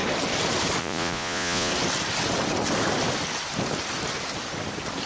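Wind buffeting the microphone, with waves lapping against the riverbank.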